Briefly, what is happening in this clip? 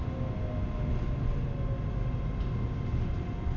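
Hitachi-built electric commuter train running.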